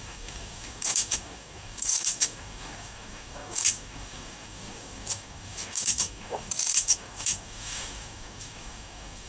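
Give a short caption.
Metal scissors snipping, trimming the yarn strands of a pom-pom.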